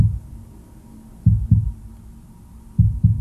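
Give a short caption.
Slow, steady heartbeat.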